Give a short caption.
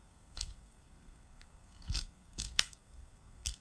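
A cat clawing and biting at a plastic phone clamp on a selfie stick: irregular, scattered clicks and scratches, with occasional soft knocks.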